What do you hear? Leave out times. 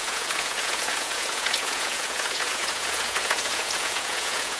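Steady rain falling on a car's windshield and roof, heard from inside the car: an even hiss with a single sharper drop tick now and then.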